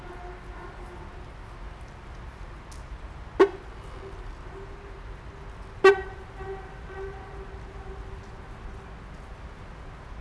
Pont Schuman, Lyon, France - Échos du pont Schuman
Des échos enregistrés sous le pont Schuman, quai de Saône, Lyon 4e